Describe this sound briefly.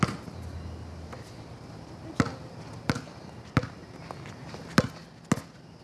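Basketball bouncing on a concrete slab.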